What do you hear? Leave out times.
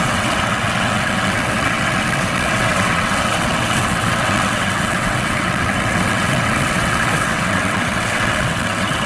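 Rostselmash SK-4 self-propelled combine harvester running at a steady, even pitch while harvesting, its engine and threshing machinery working as it throws out straw.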